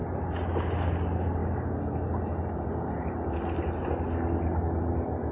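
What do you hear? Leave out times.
Steady rushing of a flowing river.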